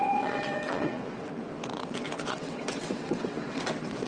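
E231-series commuter train's two-tone door chime sounds its last notes, then the sliding doors knock shut about a second in. Scattered clicks and knocks follow.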